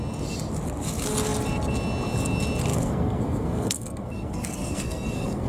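Trowel digging and scraping in wet shingle, with sharp clicks of metal on stones, while a metal-detector pinpointer sounds a steady high tone twice as it finds a buried target, which turns out to be a bottle top. A steady noise of city traffic runs underneath.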